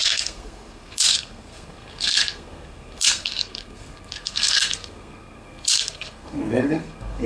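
Divination seeds rattled and rubbed between cupped hands: a short dry swish about once a second, six times in all. A voice is heard faintly near the end.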